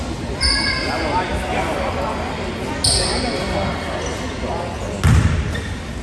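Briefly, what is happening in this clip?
Basketball game sounds in a gym: a ball thudding on the hardwood floor and sneakers squeaking, under a murmur of spectators.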